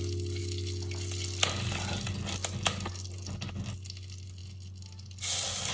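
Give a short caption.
Whole spices and dried red chillies frying in hot oil in a pressure cooker, with a steady sizzle and a few light clicks.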